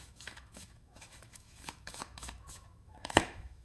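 A deck of tarot cards being handled and shuffled: soft, scattered card clicks and rustles, with one sharp snap near the end.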